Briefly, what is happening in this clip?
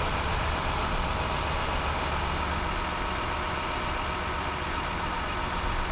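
An engine idling steadily, a constant hum with no change in speed.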